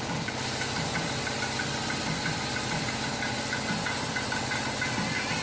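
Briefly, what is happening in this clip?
Small red tractor's diesel engine idling steadily close by.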